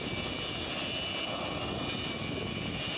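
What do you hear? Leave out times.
Antonov An-225 Mriya's six turbofan engines running at idle with the aircraft standing still: a steady, loud rushing noise with a high whine held at one pitch.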